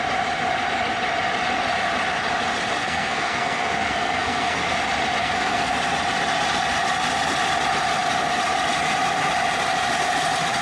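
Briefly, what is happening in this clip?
An LNER A4 Pacific three-cylinder steam locomotive hauls a passenger train past under steam.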